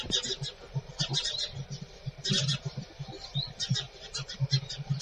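Small birds chirping: quick clusters of short, high notes, repeated every second or so.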